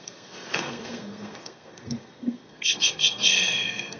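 A few quick computer mouse clicks about three seconds in, in a quiet room, followed by a soft hiss.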